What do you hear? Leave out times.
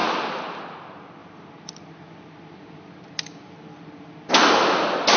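Gunshots in an indoor shooting range, among them a Ruger Super Redhawk Alaskan .44 Magnum revolver, each sharp report ringing off the walls. A low hum comes first.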